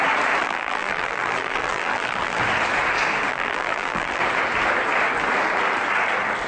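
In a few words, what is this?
applause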